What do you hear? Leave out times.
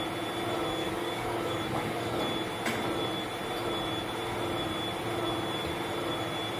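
Steady whirring hum of a small electric motor running throughout.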